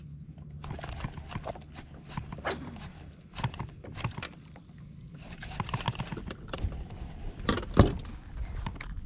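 Irregular clicks and knocks of fishing gear being handled and feet moving on a boat's carpeted deck, with one sharp knock about seven and a half seconds in, over a steady low hum.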